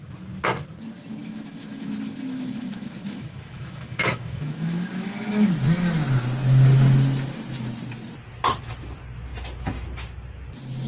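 Motorcycle tire-change work on a hand tire changer: three sharp metal clanks, with rubber rubbing and squeaking against the wheel rim in between and a drawn-out squeak a little past the middle.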